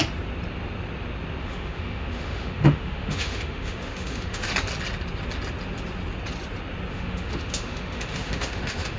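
Trading cards and a pack of plastic card sleeves handled on a table: light taps and short crinkly rustles, the sharpest tap just before three seconds in, over a steady low hum.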